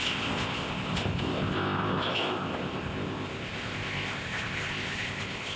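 Coach buses driving slowly past, a steady rumble of diesel engines and road noise.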